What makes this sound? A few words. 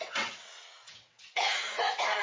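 voices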